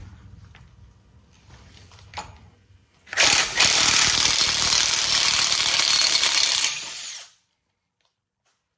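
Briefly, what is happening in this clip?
Steel brake parts and tools being handled during a front brake job: scattered clicks and knocks of metal on metal.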